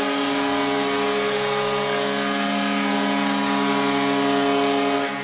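NHL arena goal horn blasting one long, steady chord of several tones at once, celebrating a goal; it cuts off near the end.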